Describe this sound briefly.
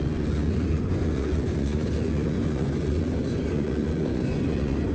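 CSX mixed manifest freight train passing close by at speed: its cars rolling over the rails in a loud, steady rumble of wheels on track.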